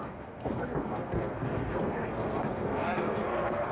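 NASCAR Sprint Cup stock car's V8 engine running at speed on a qualifying lap, heard from the grandstand. The sound builds about half a second in and then holds steady, with echoing PA speech over it.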